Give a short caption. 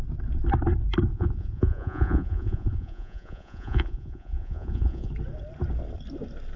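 Underwater water noise on a diver's camera as a spearfishing freediver swims up toward the surface: a steady low rush of moving water with scattered knocks and clicks.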